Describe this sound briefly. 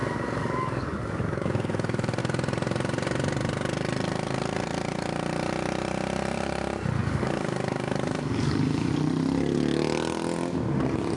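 Motorcycle engine heard from the pillion seat while riding, its note rising and falling with the throttle and dropping out briefly a few times.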